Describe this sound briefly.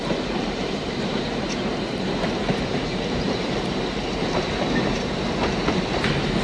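Slow freight train of flatcars loaded with rail rolling past close by, wheels clattering over the rail joints, growing steadily louder.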